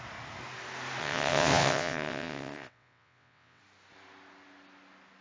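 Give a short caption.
2022 Porsche 911 Carrera GTS, twin-turbo 3.0-litre flat-six with sport exhaust, accelerating past several times. Each pass rises to a loud peak as the car approaches and drops in pitch and level as it goes by. There are about five passes, joined by abrupt cuts.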